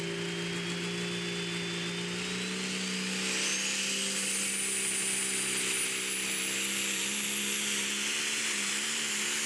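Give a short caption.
Turbocharged diesel pulling tractors at full throttle on a pull, two passes cut together.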